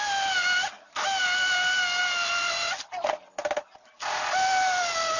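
XTITAN cordless impact drill in masonry (hammer) mode at high speed, boring into a stone in three runs with short pauses between: a high motor whine that sags slightly in pitch under load, over a steady hiss. A few brief clicks come in the longer pause.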